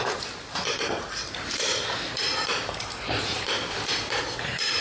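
Metal spoons clinking and scraping against ceramic plates of rice as people eat: about a dozen sharp clinks at irregular intervals, each with a brief ring.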